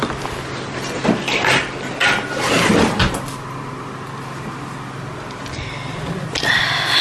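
Handling of a padded bike travel bag packed with a BMX bike: scattered knocks, bumps and rustles as things are moved about in it, the loudest a thump about two and a half seconds in, over a steady low hum.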